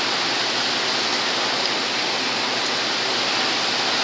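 Heavy rain pouring down steadily, an even, unbroken hiss.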